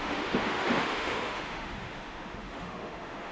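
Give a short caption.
Ocean surf on a beach.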